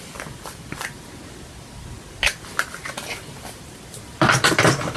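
Makeup items handled and rummaged through: a few faint clicks, then about four seconds in a quick run of louder clicks and clatter.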